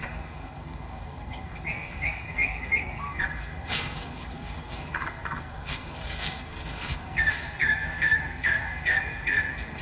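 Forest birds calling in runs of short, repeated chirps, some falling in pitch, with a single sharp click about three and a half seconds in.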